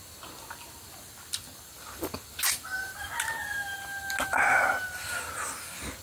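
A rooster crows once in the background, one long drawn-out call from about two and a half seconds in until near the end. Over it come close mouth clicks and smacks of eating by hand, with sharp ones just before the crow and the loudest about halfway through it.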